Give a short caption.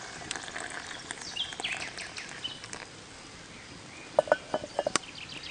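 Tea poured from a metal teapot into steel mugs, with a few sharp clinks and knocks of cookware.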